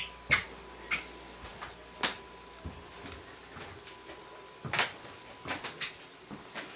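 Handling and movement noise of a handheld camera: irregular light clicks and taps, about two a second, over a faint steady high tone.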